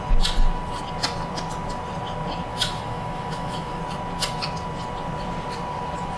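Scattered crisp clicks and crackles of a cooked shrimp's shell being peeled by hand, with two louder knocks about half a second in. A faint steady high hum runs underneath.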